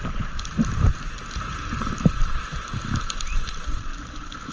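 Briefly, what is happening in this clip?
Underwater sound picked up by a diver's camera: a steady low rush of water with a faint hum, broken by many irregular sharp clicks and knocks.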